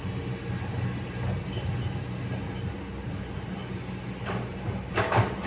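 Kobelco hydraulic excavator's diesel engine running steadily under working load as the boom and arm move. A few sharp knocks and scrapes come near the end, as the bucket works earth and stones.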